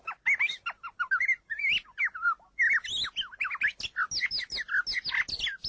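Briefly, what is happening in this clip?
White-rumped shama (murai batu) singing: an unbroken run of varied, fast whistled phrases that slide up and down in pitch, with dry clicking notes between them.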